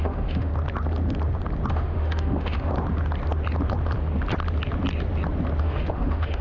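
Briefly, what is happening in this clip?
Car driving in heavy rain: raindrops tick irregularly on the car over a steady low rumble of engine and road noise.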